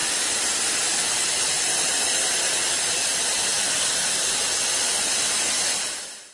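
Television static: a steady hiss of white noise, fading out near the end.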